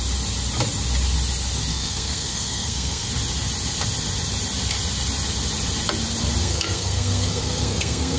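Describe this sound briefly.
Steady hiss with scattered light clicks and taps as a flat pry tool works around the edge of the crankshaft front oil seal on an Isuzu 4HF1 diesel engine.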